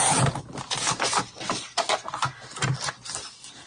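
A sliding paper trimmer working through a sheet of patterned paper. A brief rasping swipe opens it, then a run of light, irregular plastic clicks and taps as the paper and the trimmer's cutter are shifted and lined up.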